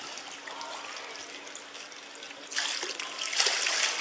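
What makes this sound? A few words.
water splashing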